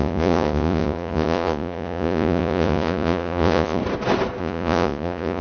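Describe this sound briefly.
Wind gusting on the microphone on a moving ferry's open deck, over the steady low rumble of the ship's engines.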